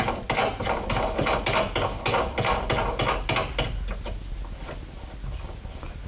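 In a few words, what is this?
through-hull fitting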